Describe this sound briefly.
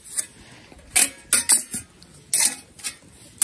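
Metal camp cookware clattering: a metal grill stand and a mess tin being handled and set down, a string of irregular clinks and knocks.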